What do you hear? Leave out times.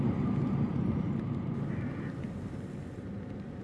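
Low, steady engine drone of a large RoRo cargo ship and its escorting tug under way on the river.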